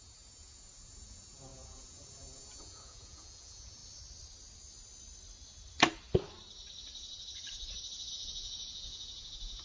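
Compound bow shot: a sharp snap of the string on release about two-thirds of the way in, followed about a third of a second later by a second sharp crack as the arrow strikes the target. Insects whir steadily in the background.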